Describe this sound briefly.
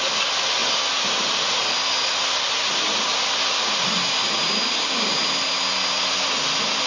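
Craftsman 12A 2 hp router on a CNC machine running steadily at high speed, its bit cutting into a cedar fence picket. Lower tones rise and fall underneath as the machine's axes move.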